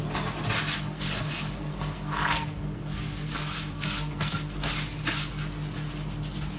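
Metal spoon stirring a mayonnaise-dressed tuna salad in a plastic bowl: faint, soft wet scrapes and squishes, a few a second at irregular moments, over a steady low hum.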